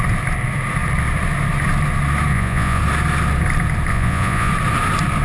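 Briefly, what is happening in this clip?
A vehicle driving at speed, its engine and road noise mixed with wind buffeting on the camera's microphone, steady throughout.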